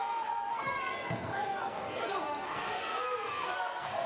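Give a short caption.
Live high school basketball game sound echoing in a gym: sneakers squeaking on the hardwood, the ball bouncing, and players and spectators calling out.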